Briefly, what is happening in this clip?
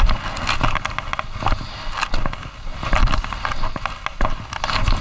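Skis scraping and chattering over firm groomed snow on a descent, with irregular clicks and knocks and a few heavy thumps, picked up by a chest-harness action camera.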